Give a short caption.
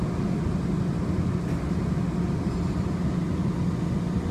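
A Muni Metro light-rail car under way, heard from inside the cabin: a steady low hum over even running noise, unchanging throughout.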